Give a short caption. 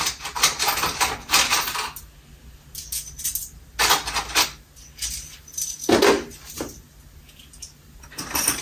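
Scattered handling noises: irregular clicks and knocks.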